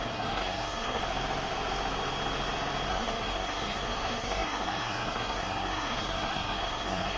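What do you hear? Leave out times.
John Deere 7505 tractor's diesel engine idling steadily.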